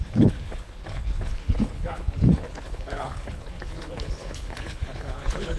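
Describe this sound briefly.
A runner's footfalls on pavement picked up by a handheld action camera, with several low thumps and a steady low rumble of movement and wind on the microphone.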